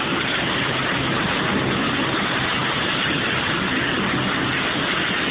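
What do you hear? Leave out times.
Helicopter engine and rotor running: a loud, steady rushing drone with no let-up.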